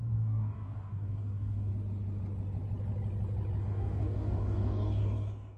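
Supercharged V8 of a Chevrolet Camaro ZL1 1LE running at low revs with a steady drone, getting a little louder before fading out at the end.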